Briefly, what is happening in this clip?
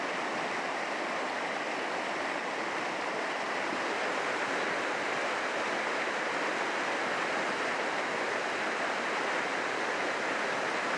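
A small waterfall on a mountain creek pouring into a rocky pool, a steady even rush of water.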